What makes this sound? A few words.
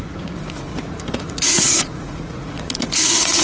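electric screwdriver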